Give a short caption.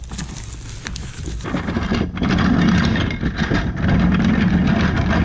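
A cardboard box being torn open by hand, with scattered rips and crackles.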